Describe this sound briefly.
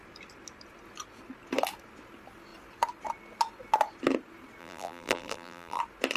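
Close-up crunching as a person bites and chews pieces of baked clay: dense runs of sharp, crisp cracks with short pauses between bites.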